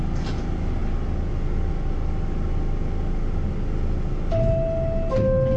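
R62A subway car standing in the station, its equipment and ventilation giving a steady hum, with a short air hiss about half a second in. Near the end the two-tone door-closing chime sounds, a higher tone then a lower one, signalling the doors are about to shut.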